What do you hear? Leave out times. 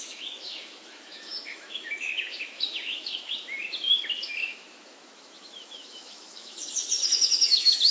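Several birds chirping and singing in quick twittering trills, busier in some stretches and thinner in others.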